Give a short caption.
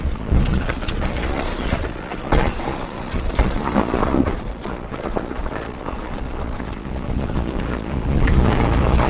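Enduro mountain bike riding down a rough, steep trail: a continuous rumble of tyres over dirt and rocks, with many rattles and knocks from the bike.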